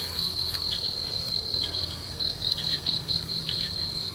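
Insects chirping in a steady high-pitched trill that pulses in rapid rhythm, over a low steady hum.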